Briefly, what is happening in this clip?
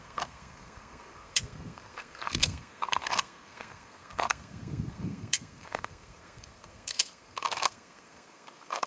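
Scattered sharp clicks and light rattles, about a dozen at uneven intervals, from a pistol being drawn from and returned to a belt holster during dry-fire practice. Among them is the click of the trigger breaking on the unloaded gun. A few duller thumps come from the shooter's handling and movement.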